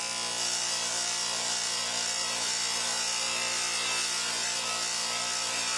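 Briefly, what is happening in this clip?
Bench grinder running with a high-speed steel lathe threading tool held against the wheel: a steady grinding hiss over the motor's hum.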